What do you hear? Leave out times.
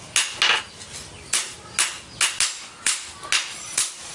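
Hand hammer forging a leaf-spring steel knife blade on a steel post anvil.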